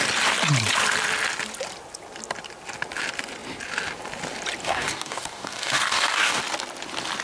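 Hands splashing and sloshing in shallow river water while rinsing a freshly gutted grayling, in two bouts: about half a second to one and a half seconds in, and again around six seconds in, with a short gurgle during the first.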